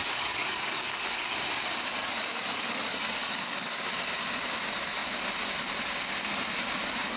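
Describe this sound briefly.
Maize thresher running steadily: a loud, even mechanical noise that does not change.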